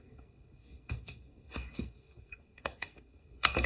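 A few light clicks and taps of plastic crafting tools handled on a desk, ending in a louder cluster of clicks as the plastic lid of a Memento ink pad is snapped shut.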